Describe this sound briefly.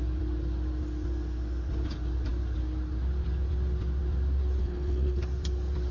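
Amphibious excavator's diesel engine running steadily with a low hum, heard from the cab.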